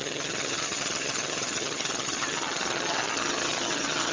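Briggs & Stratton Intek 206 single-cylinder engine on a McLane reel mower running just after start-up, with a fast, rough beat. A higher whine rises in pitch from about halfway. It sounds rough after an aftermarket carburetor replacement that the owner judges unsuccessful, leaving the engine underpowered.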